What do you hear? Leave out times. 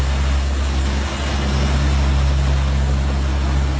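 Steady low drone of the NOAA WP-3D Orion's turboprop engines and propellers heard inside the cockpit, under an even hiss of air and rain rushing past the airframe during a flight through hurricane turbulence.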